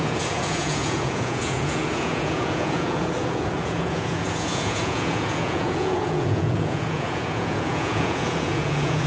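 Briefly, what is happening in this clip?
Freight train of covered hopper cars rolling past close by: a steady rumble and clatter of steel wheels on the rails. A few brief, brighter bursts of higher-pitched wheel noise come through.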